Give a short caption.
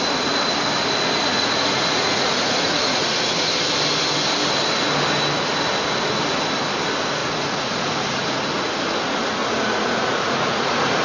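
Taipei Metro Wenhu Line rubber-tyred automated train running along the elevated viaduct: a hiss and rumble of tyres and motors with a steady high whine, growing louder as the train nears.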